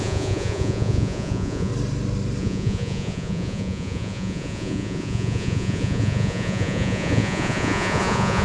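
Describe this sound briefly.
Petrol walk-behind rotary lawn mower running steadily as it mows grass, its engine note growing fainter and louder again as it moves away and back.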